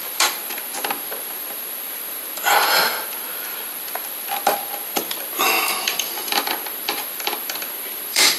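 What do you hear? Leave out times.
Hands and pliers working electrical wires at a junction box: scattered faint clicks and rustles, with four sharper snaps spread through it.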